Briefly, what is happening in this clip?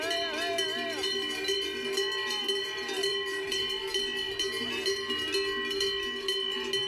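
Many cowbells shaken rapidly and ringing without a break, spectators' bells cheering on the racers.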